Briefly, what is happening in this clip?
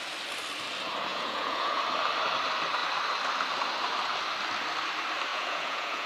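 Hornby OO gauge model steam locomotive and coaches running on the layout's track.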